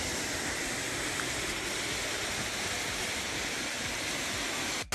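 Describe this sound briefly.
Creek water rushing over rocks and small cascades, a steady rush of flowing water.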